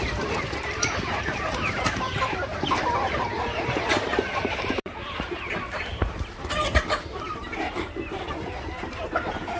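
A large flock of local desi chickens, hens and roosters, clucking and calling over one another without pause. The sound drops out for an instant about halfway through, and a few short knocks stand out just after.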